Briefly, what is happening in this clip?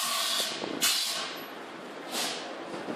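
Water from a hose nozzle sprayed in bursts onto the burning engine of a Toyota forklift, hissing as it flashes to steam on the hot parts. There are four bursts of hissing.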